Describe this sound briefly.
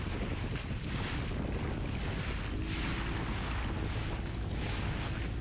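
Wind buffeting the microphone of a small boat under way.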